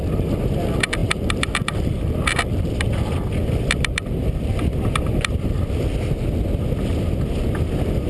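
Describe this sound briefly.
Steady low rumble of wind buffeting the microphone and water rushing along a T-10 sailboat's hull as it sails upwind through chop.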